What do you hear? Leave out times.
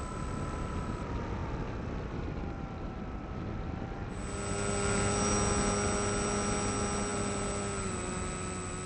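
RC model aircraft's motor and propeller running, with rushing air, heard from on board.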